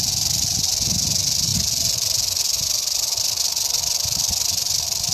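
Western diamondback rattlesnake rattling its tail in a steady, unbroken high buzz: the warning of a coiled, defensive snake.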